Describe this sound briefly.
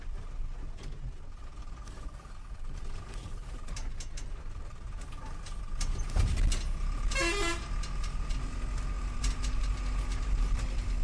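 A bus driving on a rough road, heard from inside the cabin: a steady engine rumble with the body rattling and knocking and a whine that comes and goes.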